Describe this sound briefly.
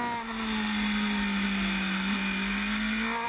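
Honda CB1000R's inline-four engine at racing speed, heard onboard: revs drop through downshifts, hold lower through a long corner.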